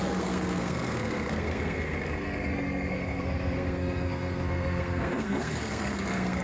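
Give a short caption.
1999 Arctic Cat Thundercat 1000's three-cylinder two-stroke engine revved up and down several times, spinning the track with the sled up on a lift.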